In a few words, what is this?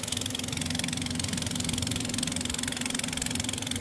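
boat engine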